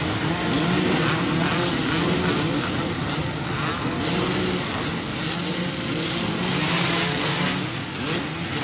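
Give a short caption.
Many off-road dirt bike engines revving at once, their pitches rising and falling over one another as a jammed pack of riders fights up a steep rocky hill climb.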